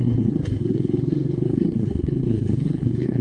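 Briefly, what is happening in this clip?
SSR 125 pit bike's single-cylinder four-stroke engine running under throttle at steady revs.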